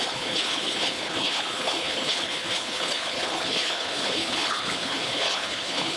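Belt conveyor running with empty metal aerosol can bodies, the cans clinking and rattling against each other and the guide rails over steady machine noise. A faint hum in the background shifts slightly higher about two and a half seconds in.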